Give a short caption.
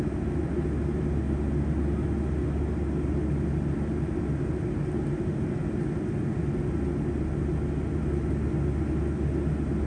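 Steady cabin noise of a Boeing 757-200 in flight, heard from a window seat beside the wing: a constant low drone of the engines and airflow, with a few steady low hum tones.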